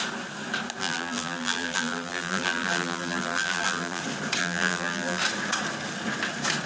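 A slow-running Kala diesel oil engine, rated at 275 rpm, and the screw oil expeller it drives run steadily as seed is pressed. A low hum carries a rapid, irregular clatter of knocks.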